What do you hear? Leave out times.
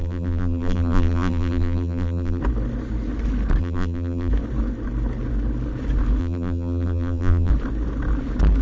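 Mountain bike riding fast over a rough dirt trail.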